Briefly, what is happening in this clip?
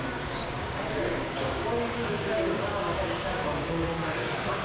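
Electric RC touring cars with 21.5-turn brushless motors whining as they race, with many short rising whines one after another as the cars accelerate out of corners.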